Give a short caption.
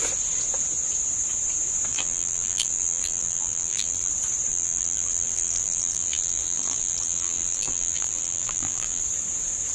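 Steady, high-pitched chorus of insects.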